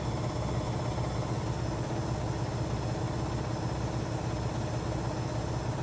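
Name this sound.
washing machine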